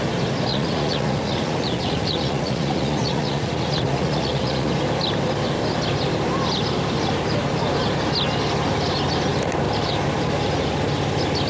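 Outdoor summer ambience: short, high chirps repeat irregularly a few times a second over a steady low hum. There is one sharp click about nine and a half seconds in.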